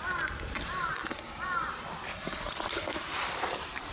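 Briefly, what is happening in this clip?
Kittens' paws scrabbling and pattering on gravelly pavement and a feather wand toy swishing and slapping the ground, heard as a string of sharp clicks and scrapes.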